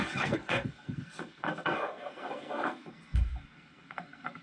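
Handling noise at a desk: irregular clicks and knocks with some rubbing, and one dull low thump about three and a half seconds in.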